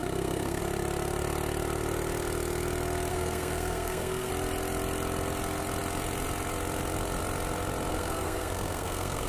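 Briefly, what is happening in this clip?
Minibike's Ghost single-cylinder engine pulling hard under way, its pitch slowly rising as the bike gathers speed.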